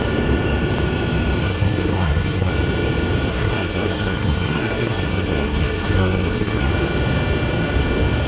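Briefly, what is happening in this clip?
Diesel regional train running, heard from inside the passenger car.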